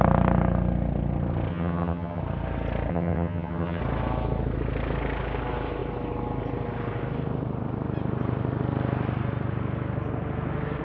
Soundscapes > Other
A recording of an Helicopter circling above when I was at an RSPB site.